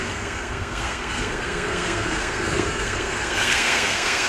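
FRC competition robot's electric drive and launcher motors running steadily in a continuous whir, with a brighter, higher hiss joining about three and a half seconds in.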